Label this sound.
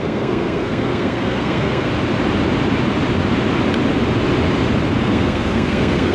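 sea waves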